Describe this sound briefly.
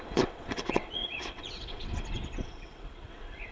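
Birds chirping in short calls over a low steady outdoor rumble.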